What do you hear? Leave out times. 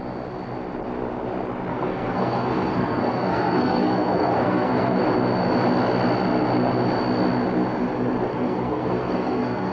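Tu-95-type bomber's NK-12 turboprop engines with contra-rotating propellers running at high power for takeoff.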